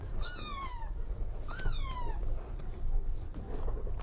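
A cat meowing twice, each meow rising briefly then falling in pitch, with soft clicks of chewing between them.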